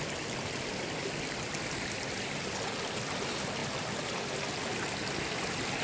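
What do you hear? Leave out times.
Shallow mountain stream running steadily over rocks, spilling in small cascades over a low rock ledge: a continuous splashing and burbling.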